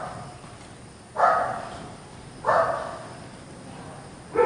參贊堂, Puli, Taiwan - Bats sound
Bats sound。
Zoon H2n (XY+MZ), CHEN, SHENG-WEN, 陳聖文
24 October 2015, 17:30